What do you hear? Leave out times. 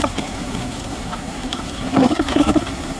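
Loud, harsh action-camera audio of a mountain bike riding over a bumpy stone-slab path.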